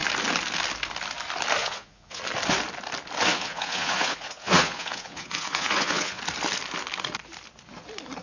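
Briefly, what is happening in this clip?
Plastic vacuum-seal compression bags packed with clothes crinkling and rustling as they are pushed and fitted into a hard-shell suitcase.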